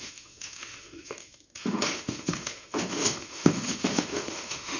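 Black plastic parcel bag crinkling and rustling in irregular bursts as it is handled and cut open with scissors.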